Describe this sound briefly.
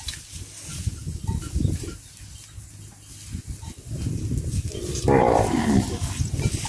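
Cattle mooing.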